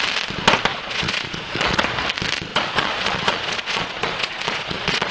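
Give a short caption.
Fireworks going off in quick succession: many sharp bangs packed close together over constant crackling.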